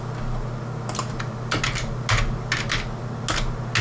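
Computer keyboard being typed: a handful of faint, separate keystrokes, starting about a second in.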